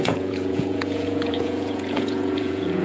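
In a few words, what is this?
engine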